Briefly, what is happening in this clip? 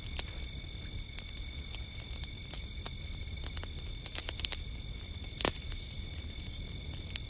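A steady, high-pitched night chorus of insects trilling, with scattered crackles and pops from firewood burning in a small steel fire pit.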